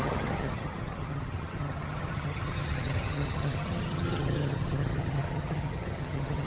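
Road traffic: a motor vehicle's engine running close by over a steady low street rumble. In the second half its hum rises a little in pitch.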